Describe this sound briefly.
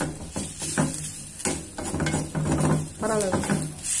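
Metal spatula scraping and stirring in a black kadai in repeated short strokes, sautéing onion and tomato with freshly added masala powders that sizzle in the oil.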